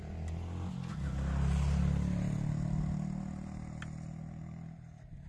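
A motor vehicle's engine passing by on the road, growing louder to a peak about one and a half seconds in and then fading away.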